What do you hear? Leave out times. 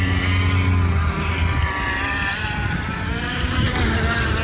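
Radio-controlled surfer toy's small motor and propeller whining as it runs across the water, its pitch rising and falling with the throttle through the turns.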